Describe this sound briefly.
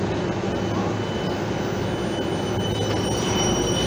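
Suburban electric multiple-unit train at the platform with a steady rumble, starting to pull away.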